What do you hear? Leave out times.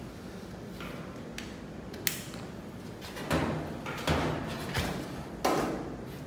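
Handling noises: about six separate knocks and clatters of tools and parts against the appliance's sheet-metal back and the floor.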